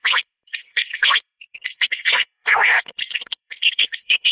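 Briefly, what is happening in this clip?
Common quail calling: a rapid run of short, high chirps in quick clusters.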